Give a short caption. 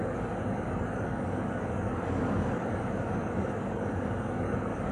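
Steady road and engine noise of a moving car, heard from inside.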